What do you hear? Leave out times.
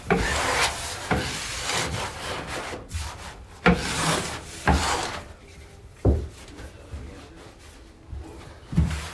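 A flat steel trowel scrapes across Schlüter KERDI waterproofing membrane in repeated strokes, pressing it into wet thinset mortar.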